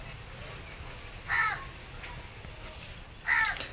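Crow cawing faintly: two short harsh caws about two seconds apart. A thin, high, falling whistle comes before each caw.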